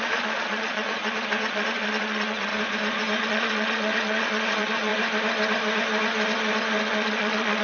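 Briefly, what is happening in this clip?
Metal lathe running while the cutting tool machines the inside of a cast iron water pump housing, boring the seat for the seal's mating ring. A steady hum with the hiss of the cut over it, growing slightly louder.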